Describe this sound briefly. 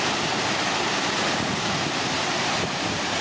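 Tall twin waterfall crashing onto rocks: a loud, steady rush of falling water.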